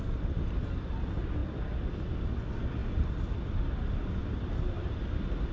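Steady city-street noise with a low rumble, typical of motor traffic on nearby streets.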